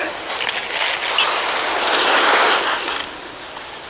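Soft rustling and scraping from about half a second in, fading away near the end: gloved fingers rubbing soil off a freshly dug coin.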